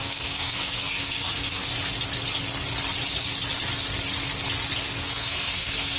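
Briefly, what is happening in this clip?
Chicken wings deep-frying in hot oil in a wok: a steady sizzle, with a faint low hum underneath.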